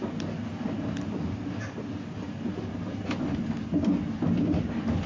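Passenger train carriage running along the line, heard from inside the coach: a steady low rumble with a few sharp clicks and knocks from time to time.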